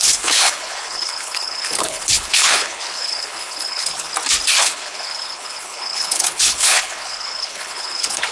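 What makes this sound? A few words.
shovel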